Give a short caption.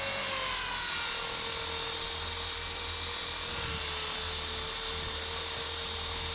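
Electric motors and rotors of a small radio-controlled aircraft whining steadily in hover, heard from its onboard camera.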